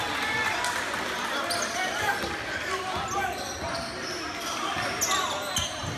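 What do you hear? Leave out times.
Spectators in a gym talking and calling out over one another during a basketball game, with an echo from the large hall.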